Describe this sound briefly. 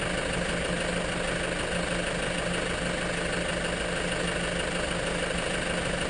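Snow-plough vehicle's engine idling steadily, heard from inside its cab.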